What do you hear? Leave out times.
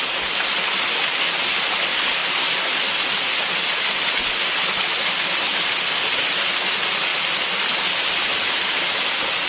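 Upper drop of Tip Toe Falls, a waterfall, with water pouring and splashing in a steady, unbroken rush.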